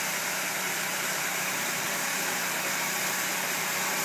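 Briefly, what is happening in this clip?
Engine of a Somero S-840 laser screed running steadily with an even hum as the machine drives across a rebar mat.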